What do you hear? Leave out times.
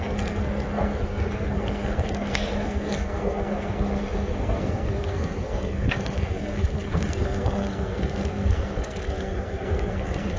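E-bike drive motor humming steadily under pedal assist while riding, over low wind and road rumble.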